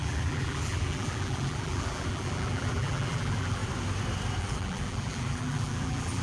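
Steady road traffic: a continuous low rumble of vehicle engines passing on the street.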